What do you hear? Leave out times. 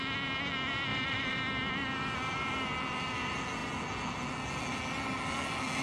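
Radio-controlled racing boats running flat out on the water.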